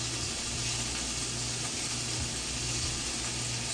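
Slices of pork sizzling on a hot tabletop grill pan, a steady hiss, with a faint low hum underneath.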